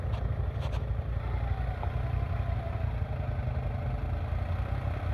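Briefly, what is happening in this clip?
Suzuki KingQuad 750 ATV's single-cylinder four-stroke engine running at a steady low rumble while the quad sits stuck in deep mud.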